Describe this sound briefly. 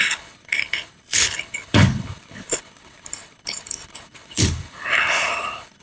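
Plastic Lego bricks being handled and pressed together: a few sharp clicking snaps.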